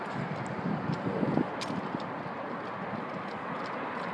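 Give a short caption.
Road traffic on a multi-lane city street: a steady noise of passing cars that swells and fades as vehicles go by.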